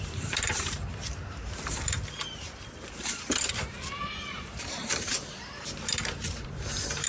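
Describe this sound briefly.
Ratchet wrench on the crankshaft bolt of a Ford 2.3-litre four-cylinder, turning the engine over by hand to check the timing marks after a timing belt change: irregular metallic clicks and clanks of the ratchet and the turning engine.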